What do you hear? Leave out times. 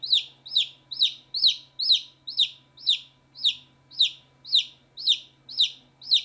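Newly hatched Fauve de Hesbaye chick peeping.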